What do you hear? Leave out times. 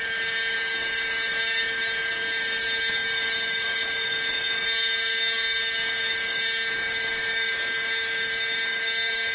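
Steady machine whine: several constant pitched tones over a faint hiss, unchanging throughout.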